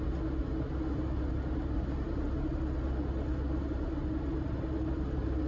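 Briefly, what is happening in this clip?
Camper van driving along a road, heard from inside the cab: a steady rumble of engine and tyres with a low drone that holds even throughout.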